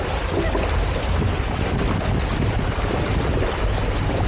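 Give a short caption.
Wind buffeting the camera microphone with a steady low rumble, over water rushing along the hulls of a Hobie Tiger F18 catamaran under sail.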